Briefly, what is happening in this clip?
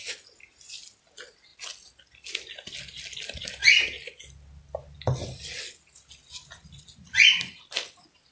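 Moist bulgur çiğ köfte paste squeezed and rolled into balls by hands in disposable gloves.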